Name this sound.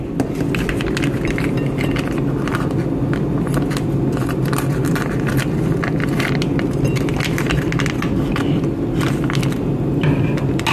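plastic packaging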